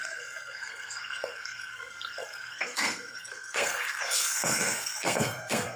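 Onion, tomato and chili sauce simmering in a wok with faint bubbling and small pops. About two and a half seconds in, a wooden spatula starts stirring, and it knocks and scrapes against the pan in a run of sharp clacks.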